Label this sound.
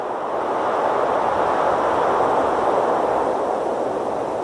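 stream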